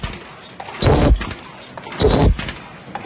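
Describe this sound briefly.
Aupwit paper cup forming machine running through its production cycle.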